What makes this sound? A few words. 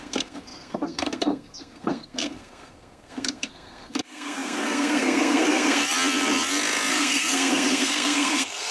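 power tool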